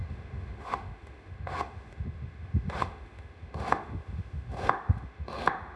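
Kitchen knife slicing through a red onion and striking a wooden cutting board: six crisp cuts, about one a second, over a low background rumble.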